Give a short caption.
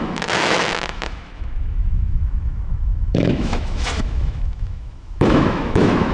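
A 500-gram consumer fireworks cake firing shots one after another.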